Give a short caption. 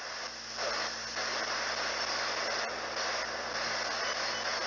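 Ghost box (a radio scanning rapidly through stations) giving out steady hissing static with a low hum underneath.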